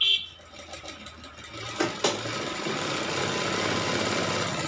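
Straight-stitch sewing machine running a seam through a blouse piece and its lining: a fast, steady run of needle strokes that starts about two seconds in and keeps going, after a few sharp clicks at the start.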